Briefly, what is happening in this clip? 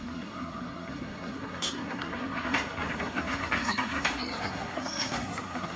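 Tracked excavator's diesel engine running while the machine moves, with its warning alarm beeping in an even series and its steel tracks and parts clanking and rattling.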